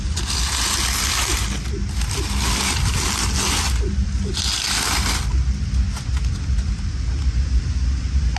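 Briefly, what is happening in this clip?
Dry leaf litter and plastic rubbish rustling and crinkling in several bursts as it is pushed aside by hand. A few sharp clicks come just before the first burst, and a low steady hum runs underneath.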